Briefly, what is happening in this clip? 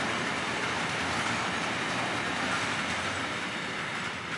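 Freight train of covered freight wagons, hauled by an E.405 electric locomotive, passing close by at speed.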